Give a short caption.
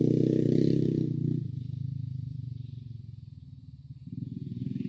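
Quad ATV engine running and revving up and down.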